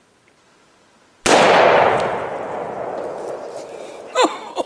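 Jukar .45-caliber percussion-cap muzzleloading pistol firing a black powder charge: a single sharp shot about one and a half seconds in, its report echoing and dying away over the next two to three seconds.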